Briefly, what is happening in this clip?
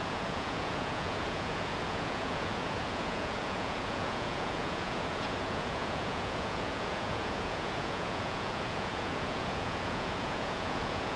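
River rapids rushing over rock ledges: a steady, unbroken wash of water noise.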